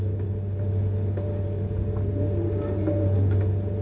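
A steady low hum with faint held tones above it, and no clear events.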